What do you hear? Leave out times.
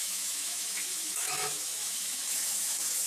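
Onion-garlic and spice masala sizzling steadily in oil in a wide metal kadai as it is fried down, with a dollop of fresh cream just added.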